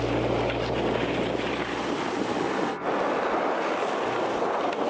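Snowboards sliding and scraping over packed snow, mixed with wind rushing on the microphone, a steady noisy rush. A low held hum fades out about two seconds in.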